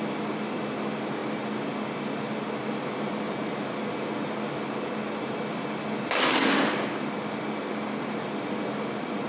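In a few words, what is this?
adhesive tape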